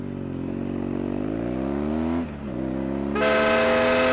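BMW R1200GS Adventure boxer-twin engine accelerating, pitch rising, dropping at a gear change about two and a half seconds in, then rising again. A vehicle horn sounds steadily for about a second near the end.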